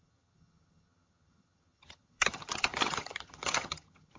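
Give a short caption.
Crinkly plastic snack packaging being handled.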